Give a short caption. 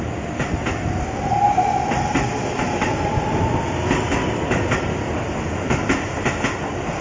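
Keihan 13000 series electric train pulling out and gathering speed. Its traction motors whine, rising in pitch, while the wheels click over rail joints in groups that come closer and closer together.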